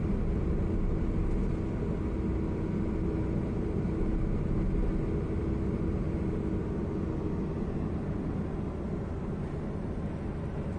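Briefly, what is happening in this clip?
Interior sound of an Irisbus Euroclass coach under way: its Iveco Cursor 8 six-cylinder diesel and Voith Diwa automatic gearbox running with a low rumble and a steady whine.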